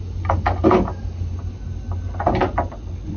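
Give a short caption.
A few knocks.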